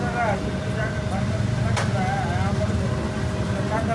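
Busy sweet-shop kitchen: a steady low rumble with a constant hum and faint background voices. About two seconds in there is a single sharp clank of metal utensils.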